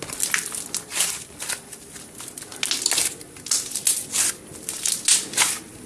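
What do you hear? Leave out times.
Slime being squished, pressed and folded by hand, giving irregular sharp clicks and crackles.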